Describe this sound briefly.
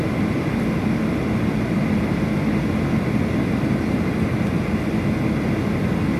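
Steady engine and airflow noise heard inside the cabin of a Boeing 737 airliner on its descent.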